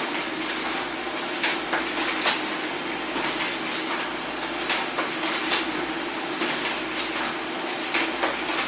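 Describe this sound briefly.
HP LaserJet Pro M402d laser printer running a continuous two-sided print job.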